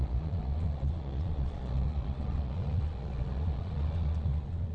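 Steady low rumble in the cockpit of a Dassault Falcon 7X rolling out along a wet runway after landing: the wheels and airframe rumbling, with the engines running underneath.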